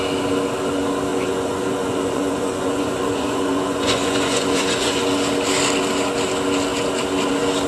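Steady machine hum made of several steady low tones, like a shop motor or fan running. From about three and a half seconds in, faint scratchy rustles come and go over it.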